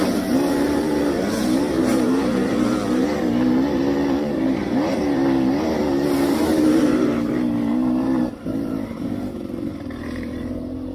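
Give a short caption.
Two-stroke Beta 300RR enduro motorcycle being ridden, its engine revving up and down with the throttle.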